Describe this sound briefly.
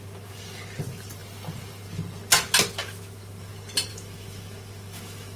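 Raw chicken pieces being lifted, moved and set down on a plastic cutting board.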